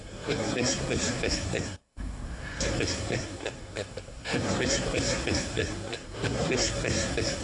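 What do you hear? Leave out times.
A man laughing heartily.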